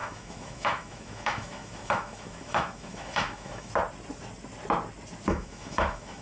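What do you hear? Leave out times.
Chef's knife slicing strawberries on a wooden cutting board.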